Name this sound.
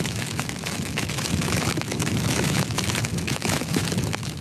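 footsteps in snow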